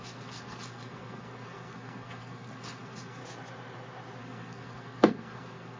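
A few faint, very short spritzes from a pump bottle of sea salt texturizing spray in the first few seconds, over a steady low hum, then a single sharp knock about five seconds in.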